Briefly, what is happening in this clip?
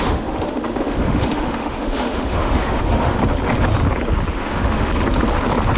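Wind buffeting the microphone.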